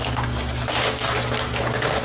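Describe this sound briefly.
Paper instruction sheet rustling and crinkling as it is handled and unfolded, a run of irregular crackles and clicks.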